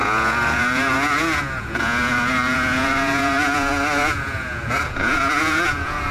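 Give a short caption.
Yamaha YZ85 two-stroke motocross engine being ridden hard, its pitch repeatedly climbing under throttle and dropping on gear changes and braking. Bursts of wind noise hit the microphone.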